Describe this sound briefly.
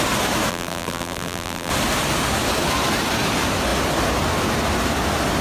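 Steady, even rush of water at the Düden Waterfalls: river water falling and running fast over rock.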